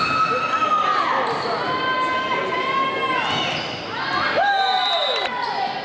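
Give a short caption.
Volleyball game sounds in a gymnasium: repeated high-pitched squeaks of shoes on the court floor and players calling out, with a few sharp hits of the ball, echoing in the large hall.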